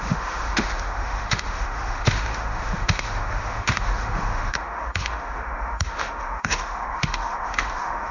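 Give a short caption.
A small folding shovel/pick chopping and scraping into soft forest-floor soil and roots.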